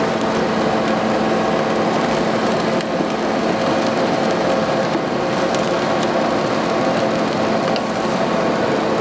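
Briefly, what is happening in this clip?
Vincent screw press running on shredded, soaked pistachio shells: a steady machine hum over dense, even noise as the material is pressed and the press cake is pushed out.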